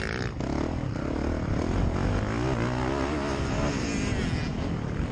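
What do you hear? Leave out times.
Dirt bike engine revving up and easing off over and over at racing pace, heard close up from the rider's helmet. Its pitch climbs and drops repeatedly.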